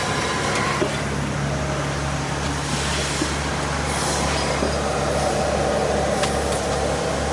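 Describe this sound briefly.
Automatic toilet-roll bundling and packing machine running: a steady mechanical hum with a high whine, broken by occasional sharp clicks.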